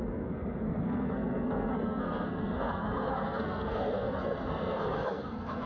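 Loud, steady jet engine noise from a Eurofighter Typhoon fighter climbing away. It eases off slightly about five seconds in.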